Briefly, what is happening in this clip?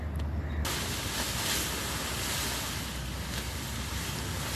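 Dry sugarcane leaves rustling steadily as a large bundle of cut cane is carried and heaved onto a cart, with a couple of faint snaps of stalks.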